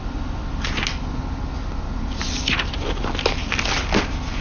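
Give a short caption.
Pages of a spiral-bound textbook being turned, paper rustling and swishing several times.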